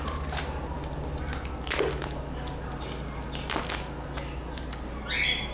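Plastic shrink-wrap being picked open and peeled off a hardcover book: sharp crinkles and crackles about one and a half and three and a half seconds in, with a longer rustle near the end.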